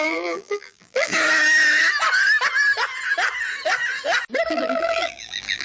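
A person laughing hard: a shrill burst of laughter, then a quick run of short "ha" bursts, each falling in pitch, about three a second.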